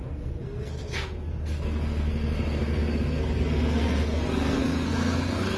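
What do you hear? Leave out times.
Cummins ISL diesel engine of a 2007 New Flyer D40LFR transit bus heard from on board. Its low drone shifts up and down in steps.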